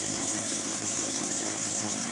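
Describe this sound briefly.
Go-kart engine held at high revs through a long burnout, with a steady high hiss from the spinning tyre scrubbing on concrete.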